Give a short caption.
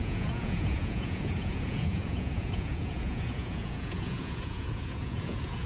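A car driving through shallow floodwater, heard from inside the cabin.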